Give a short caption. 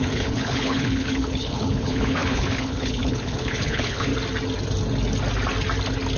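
Panasonic top-load washer filling and churning a load of whites.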